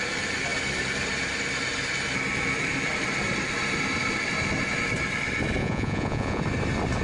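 Steady mechanical drone with a high, even whine. A rougher low rumble joins it about five and a half seconds in.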